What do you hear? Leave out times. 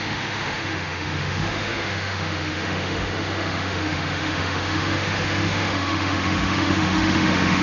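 Bus engine running steadily at low revs as the bus creeps along a rough dirt road, growing louder as it approaches.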